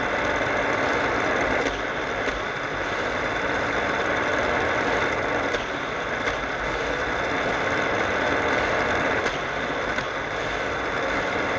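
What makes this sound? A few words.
toy track booster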